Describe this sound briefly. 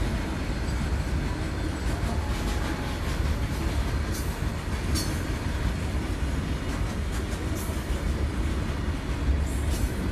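Goods train of open-top freight wagons passing at close range: a steady low rumble with wheels clacking over the rail joints and a few brief high screeches.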